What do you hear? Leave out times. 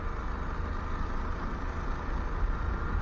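Go-kart engine running at racing speed on an onboard camera, its pitch rising and falling with the throttle through the corners, under a heavy rush of wind and wet-track noise.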